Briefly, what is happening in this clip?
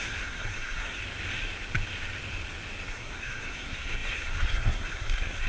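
Wind rumbling over a helmet-mounted camera microphone as a mountain bike rides fast along a dirt path.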